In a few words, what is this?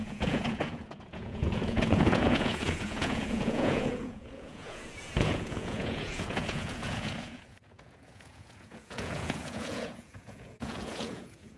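bicycle tyres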